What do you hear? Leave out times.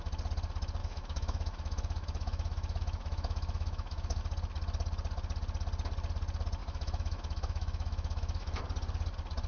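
A 1931 Ford Model A four-cylinder flathead engine idling steadily.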